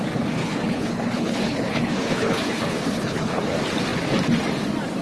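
Wind buffeting the microphone over a steady wash of water against a zodiac's hull, with one sharp thump about four and a half seconds in.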